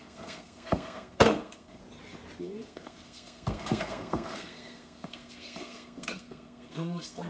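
Kitchen dishes and utensils knocking and clinking around an enamel cooking pot: a few separate sharp knocks about a second in, a cluster around four seconds in, and more near the end.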